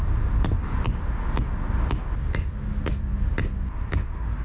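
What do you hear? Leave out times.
Sledgehammer blows driving wooden stakes into sandy ground.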